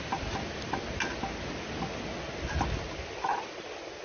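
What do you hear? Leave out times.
Scattered light clicks and ticks while a chapati is turned and lifted out of a metal frying pan over a small wood fire: a fork tapping and scraping the pan, with the crackle of the fire.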